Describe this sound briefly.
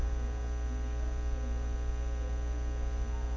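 Steady electrical mains hum from the sound system, with a faint distant voice underneath.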